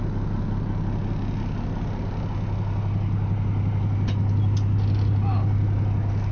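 Diesel engine of a 1962 Mercedes-Benz 312 van idling with a steady low hum, heard from inside the cabin.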